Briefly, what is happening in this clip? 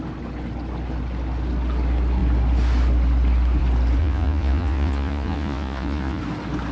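Bow-mounted MotorGuide Xi3 trolling motor running, pushing a kayak through a concrete culvert.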